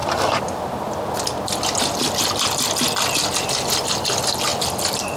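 Evapo-Rust rust remover poured from a plastic jug over a rusty bicycle chain in a shallow plastic tub, running and splashing as the tub fills to soak the chain.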